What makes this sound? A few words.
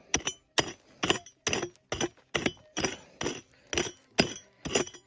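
pick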